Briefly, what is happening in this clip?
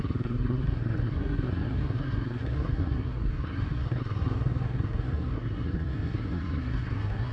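Motorcycle engine running under load as it is ridden over deep, loose sand, heard close up from on board.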